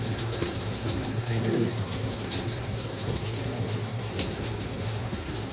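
Eggs frying in oil on a flat griddle pan, a steady sizzle full of tiny crackles and pops, over a constant low hum.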